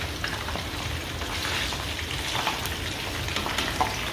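Battered chicken pieces frying in hot oil in a pan: a steady sizzle with scattered small crackles.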